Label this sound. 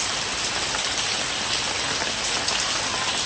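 rain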